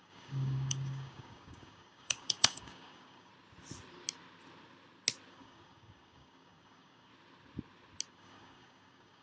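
Scattered sharp clicks of laptop keystrokes and trackpad clicks as code is edited, a quick cluster of several about two to two and a half seconds in and single ones after. A brief low hum about half a second in.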